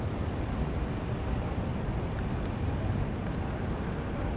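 Steady outdoor background noise at the waterfront, heaviest in the low range, with no distinct event apart from two faint ticks in the middle.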